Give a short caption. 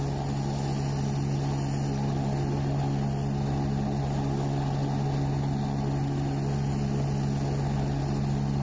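AgustaWestland turbine helicopter running on the ground with its rotor turning.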